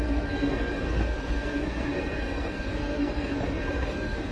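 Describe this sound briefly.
A train passing close by, with the steady loud rumble of wheels on the rails throughout.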